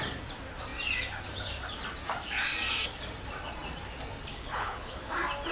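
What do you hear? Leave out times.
Small birds chirping on and off, with many short calls and quick whistled notes over a faint steady background.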